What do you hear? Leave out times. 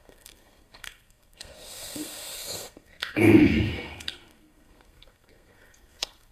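Close-miked chewing and small wet mouth clicks of people eating millet dhido and chicken by hand.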